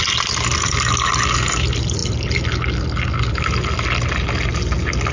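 Chicken broth being poured from a pot into a glass food container: a loud splash and gush at first, then a softer steady pour that stops near the end.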